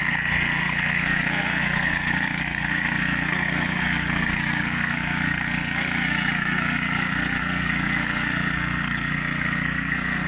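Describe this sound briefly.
Small Honda petrol engine on a two-wheel hand tractor running steadily under load as the tractor works a flooded rice paddy.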